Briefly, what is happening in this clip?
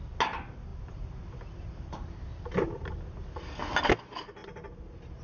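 Glassware and dishes clinking and knocking: about four separate sharp strikes with short ringing tails.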